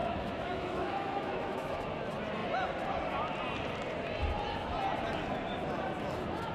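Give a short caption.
Crowded sports hall din: many voices talking and calling out at once in a steady, echoing hubbub, with a few faint thuds.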